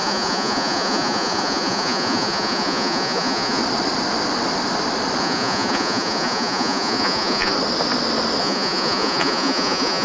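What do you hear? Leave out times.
Handheld gas torch burning with a steady hiss.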